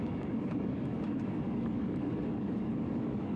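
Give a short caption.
Steady cabin noise inside an Airbus A320-200 on approach to land: a loud, even rush of jet engines and airflow heard from a window seat by the wing, with a faint high whine running through it.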